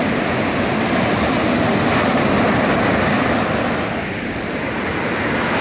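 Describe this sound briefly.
Sea surf.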